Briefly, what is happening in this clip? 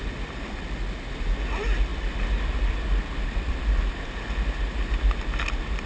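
Flowing river water around a wading angler.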